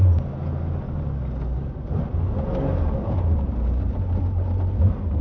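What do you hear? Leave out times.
Naturally aspirated air-cooled flat-six of a Porsche 911 race-style build, driving under way, heard from inside its bare cabin.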